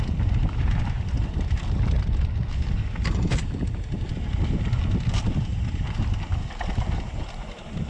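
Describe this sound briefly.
Mountain bike rolling along a dirt trail.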